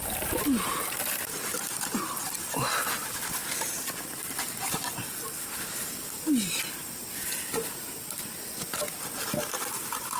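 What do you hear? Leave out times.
Irregular clicks, taps and rustling from hands working: a fish being cleaned and scaled over a jackfruit, and bamboo poles and dry sticks being handled.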